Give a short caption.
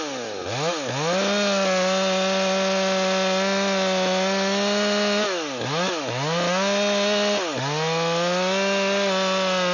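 Two-stroke chainsaw with a freshly sharpened chain cutting logs. The engine holds high and steady under load through each cut, and its revs dip and climb back between cuts.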